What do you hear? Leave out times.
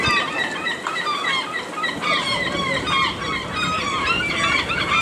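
Many birds chirping and calling at once, short overlapping calls in a dense chorus.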